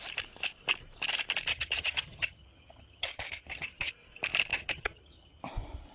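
Baitcasting reel being wound in by hand: faint clicking that comes in short spurts of rapid clicks.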